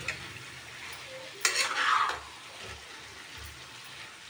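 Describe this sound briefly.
Spatula stirring cauliflower and potato pieces coated in masala in a frying pan.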